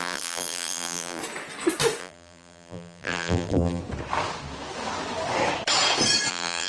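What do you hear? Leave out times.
A drinking glass stuck over a cat's head knocking and clinking against a tabletop in a series of sharp knocks.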